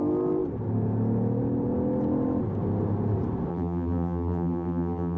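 BMW i8's turbocharged three-cylinder engine under hard acceleration, heard from inside the cabin. Its note rises and drops back at upshifts about a half and two and a half seconds in, then fades under steady road noise.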